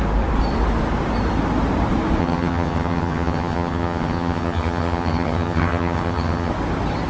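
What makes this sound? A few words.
outdoor ambience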